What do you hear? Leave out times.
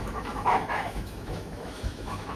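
Hungarian Vizsla panting quietly, with soft rustling of fabric from the cave-style dog bed being handled.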